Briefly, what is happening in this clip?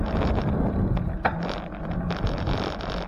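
Wind buffeting the microphone over the road rumble of a bicycle being ridden.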